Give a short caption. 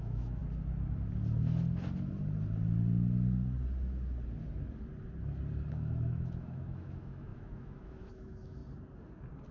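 City street traffic: cars and trucks passing and pulling away with a steady low engine rumble.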